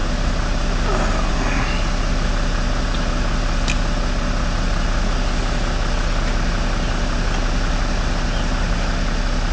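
Land Rover Discovery's 3.0-litre V6 diesel engine idling steadily.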